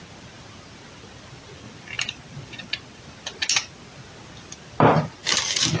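A graphite spinning-reel spool being handled: a few faint clicks, then sharp knocks as it is set down on a wooden table, with a brief rustle of a plastic bag between the knocks.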